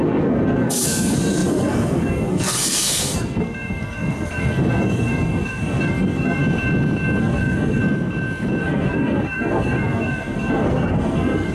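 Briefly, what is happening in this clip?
Diesel road-switcher locomotive running as it pulls loaded scrap-metal gondolas, with a steady high-pitched ringing tone held throughout.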